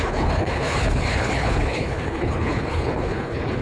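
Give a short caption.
Freight train's container wagons rolling past close by: a steady rumble of steel wheels on rail with repeated clacks as the wheels cross the bolted rail joints.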